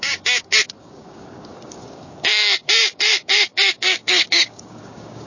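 Mouth-blown duck call sounding quacks: a short run of about four quacks, then, about a second and a half later, a long loud quack followed by about seven quick, evenly spaced quacks that taper off.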